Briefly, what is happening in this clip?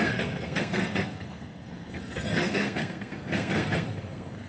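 Union Pacific manifest freight train rolling past: steel wheels clattering over the rail joints.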